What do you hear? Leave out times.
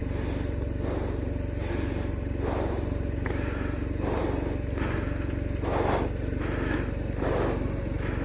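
BMW R1200RT's boxer-twin engine idling steadily.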